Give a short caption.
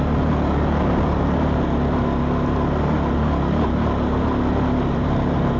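Quad bike engine running continuously under way on a rough dirt track.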